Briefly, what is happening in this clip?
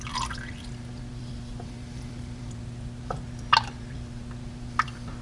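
Hydraulic oil dripping irregularly from a John Deere 1025R's partly unscrewed hydraulic filter as it drains, the flow slowed to scattered drips, over a steady low hum.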